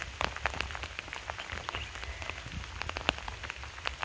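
Light rain falling, with individual raindrops landing as scattered, irregular faint ticks.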